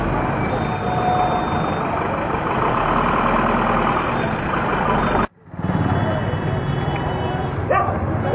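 Outdoor background noise, a steady mix of traffic and indistinct voices, cut off briefly by a dropout about halfway through. After the dropout there are faint steady high tones and a couple of short, sharp sounds.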